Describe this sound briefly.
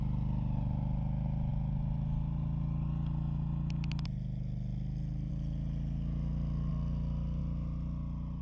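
Polaris Sportsman 850 ATV's twin-cylinder engine running steadily as the quad is ridden across a field at low speed.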